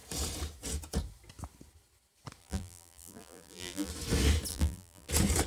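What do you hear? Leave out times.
Handling noise from a black plastic Bosch pod coffee maker: scraping and rubbing against a stone countertop, with clicks and knocks of its plastic casing.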